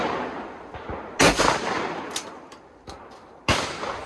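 Shotgun shot about a second in, a sharp crack with a fading echo, coming just after the fading tail of a first shot. A sharp snap follows near the end.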